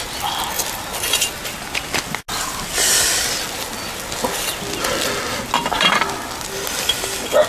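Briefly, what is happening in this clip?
Whole fish grilling on a stick grill over wood embers, sizzling and crackling, with sharp clicks as the fish are handled and laid out on leaves.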